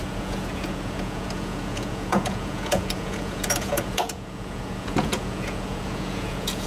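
A few sharp metallic clicks and knocks as a screwdriver and small screws are worked at the pump housing, over a steady low hum.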